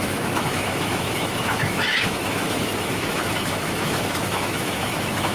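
Steady hiss in a quail house with one short, high call from a quail about two seconds in.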